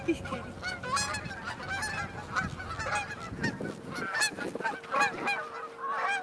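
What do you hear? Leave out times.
A flock of Canada geese honking, many short calls overlapping without pause, as a small dog runs through the flock.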